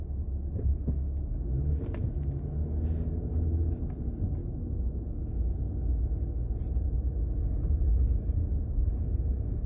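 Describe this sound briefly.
Low engine and road rumble inside the cabin of a 2021 Jeep Wrangler two-door as it drives slowly.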